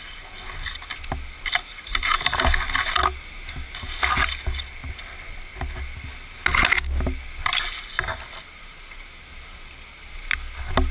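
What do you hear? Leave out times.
Downhill mountain bike rattling and clattering over dirt, rocks and roots, picked up by a helmet-mounted camera, with a steady low rumble and several sharp knocks from hard hits on the trail.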